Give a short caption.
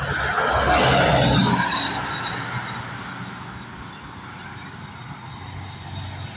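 Road traffic on a paved road.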